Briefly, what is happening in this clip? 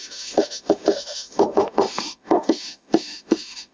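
Stylus writing on a tablet.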